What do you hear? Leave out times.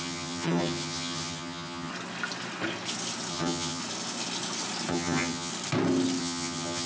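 Tap water running over a giant trumpet conch shell as it is scrubbed by hand in a stainless steel sink.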